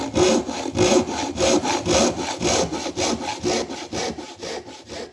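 Hand saw cutting through wood in quick, even back-and-forth strokes, about four a second, fading away near the end.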